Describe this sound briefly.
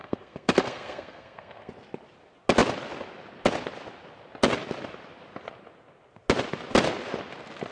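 Class 2 consumer fireworks firing shot after shot.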